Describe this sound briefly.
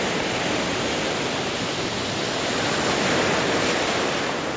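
Ocean surf breaking and washing over a rocky shore.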